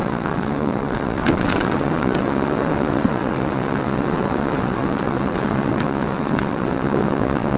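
Steady rushing noise of wind on the microphone and tyres rolling on asphalt while moving along a road, with a few light clicks.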